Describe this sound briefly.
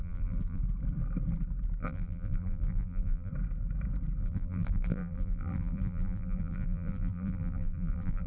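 Steady, loud rumble of wind buffeting the microphone and of the ride over a dirt trail, with scattered sharp clicks and knocks from the bike and camera mount.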